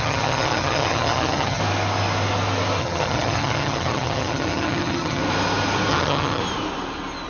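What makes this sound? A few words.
auto-empty station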